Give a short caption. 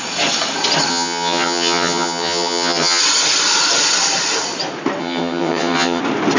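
Steam locomotive (GWR pannier tank 1369) pulling away.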